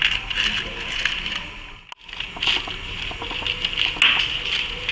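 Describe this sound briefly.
Paper cupcake liners crinkling and rustling as they are pressed one by one into a metal muffin pan, with irregular light clicks and taps.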